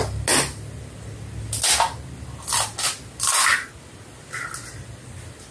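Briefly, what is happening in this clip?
Crisp, hollow pani puri shells cracking as fingers press and break open their tops: a series of about a dozen short, sharp crackles at irregular intervals.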